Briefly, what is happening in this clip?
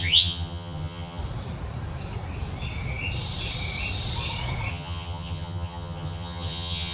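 Wild birds calling in three bursts of quick, sharp high chirps.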